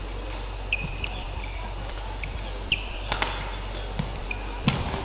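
Badminton rally: sharp racket strikes on the shuttlecock, the two clearest about a second and a half apart in the second half, with short high squeaks of players' shoes on the court floor between them.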